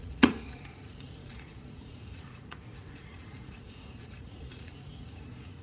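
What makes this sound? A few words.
plastic wrap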